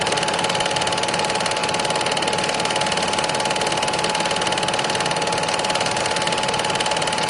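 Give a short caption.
Super 8 film projector running: a steady mechanical whirr with a constant hum-like tone over hiss, with no change at all.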